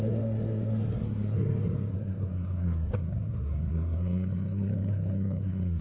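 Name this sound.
motorcycle exhaust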